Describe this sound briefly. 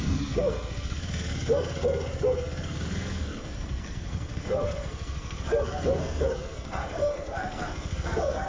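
A dog barking over and over.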